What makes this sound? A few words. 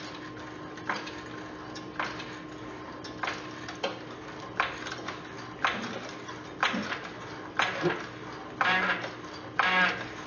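floor jack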